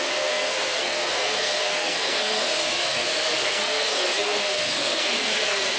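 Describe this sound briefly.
Stick vacuum cleaner switching on.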